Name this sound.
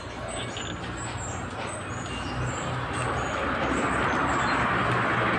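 vehicle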